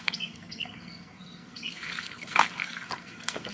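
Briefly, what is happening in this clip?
Water dripping and splashing as a fishing longline is pulled hand over hand out of the canal into a wooden boat. A string of short splashes and drips.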